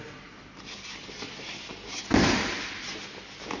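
A boxing glove punch landing on a leather focus mitt: one sharp smack about halfway through.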